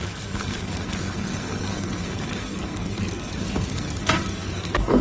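Risotto sizzling and simmering in a frying pan, a steady soft crackle. A few light knocks near the end.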